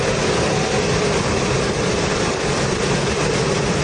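Subaru WRX's turbocharged flat-four engine pulling at full throttle as the car accelerates down a straight, heard inside the cabin with road and wind noise.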